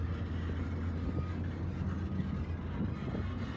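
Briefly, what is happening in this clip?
Steady low drone of heavy diesel engines: dump trucks running close by while an excavator and a wheel loader work.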